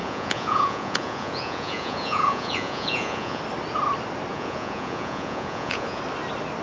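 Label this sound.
bird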